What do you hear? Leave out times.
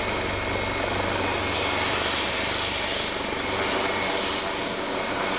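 A helicopter's turbine and rotor running steadily, loud, with a constant high turbine whine over the rotor's low pulsing hum.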